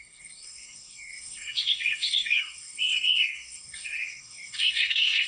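Sooty-headed bulbul (kutilang) singing: four or five quick phrases of bubbling, chirpy notes from about one and a half seconds in, the loudest near the end.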